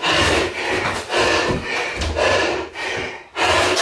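A person breathing hard after a boxing workout round, a run of heavy, noisy breaths about every half second, with a louder noisy burst near the end.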